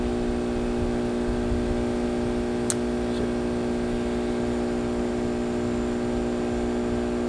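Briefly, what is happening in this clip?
A steady machine hum at one constant pitch, with no rise or fall, like a motor or engine running at fixed speed.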